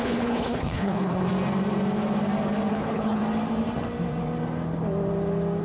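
Car engine running hard at high revs, holding steady pitches with a few sudden steps up and down.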